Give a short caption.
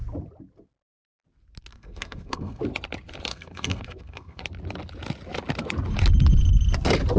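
A steady rumbling rush of wind and sea on the microphone, with clicks and knocks of hands handling things in the boat.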